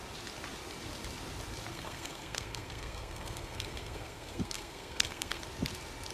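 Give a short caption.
Large building fire burning.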